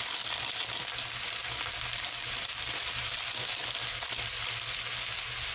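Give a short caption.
Bacon fat sizzling in a frying pan under a mound of cooked instant noodles: a steady hiss with scattered sharp crackles and pops.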